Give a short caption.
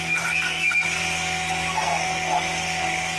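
Vermeer RTX450 riding trencher's 50-horsepower engine running steadily under load while its digging chain cuts through dirt.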